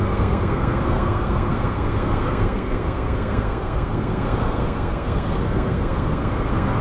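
Yamaha Mio Fazzio's 125cc single-overhead-cam Blue Core scooter engine held at full throttle, pulling slowly up toward its top speed, under steady wind and road rush.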